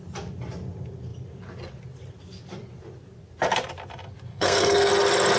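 Small metal lathe drilling a 6 mm pilot hole into a V-pulley blank with a drill held in the tailstock chuck. Low machine hum at first, a sudden clatter a little under three and a half seconds in, then about a second later a loud, harsh, high-pitched ringing that holds to the end.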